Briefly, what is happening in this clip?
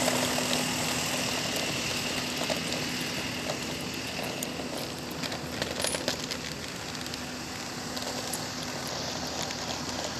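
Car traffic on a wet road: tyre hiss that slowly fades.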